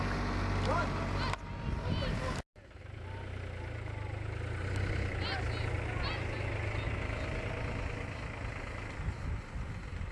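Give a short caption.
Outdoor football-pitch ambience: distant players' shouts and calls over a steady low rumble.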